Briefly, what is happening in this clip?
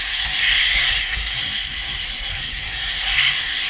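Airflow rushing over the microphone of a paraglider in gliding flight, engine off.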